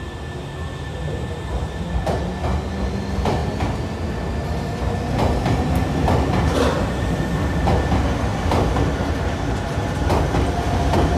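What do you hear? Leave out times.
Nankai commuter electric train running through the station, with a low rumble and a string of sharp wheel clicks over the rail joints. Faint motor tones climb slowly in pitch as the train gathers speed.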